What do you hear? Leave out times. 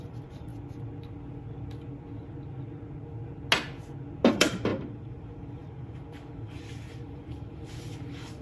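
Scattered metal clicks and taps of a screwdriver and small parts being handled on the breaker points of a Briggs & Stratton engine, over a steady low hum.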